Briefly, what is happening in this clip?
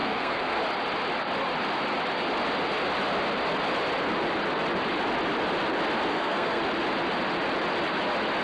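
Steady, loud rush of falling water from a waterfall, unbroken throughout.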